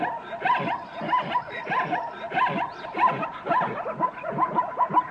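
An animal's rapid, continuous run of short barking, yelping calls, several a second, cutting off abruptly at the very end.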